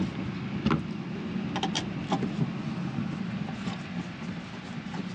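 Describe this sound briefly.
Hand tools and hard plastic cargo-area trim being handled.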